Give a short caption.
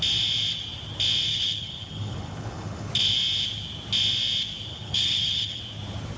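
Fire alarm sounding the temporal-three evacuation signal.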